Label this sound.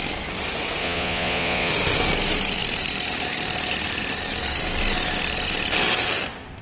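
machine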